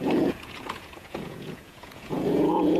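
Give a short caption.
Stray puppies making three short low vocal sounds, a dog's grumbles while being fed.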